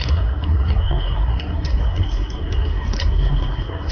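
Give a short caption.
Foil wet-cat-food pouch crinkling and crackling in a hand.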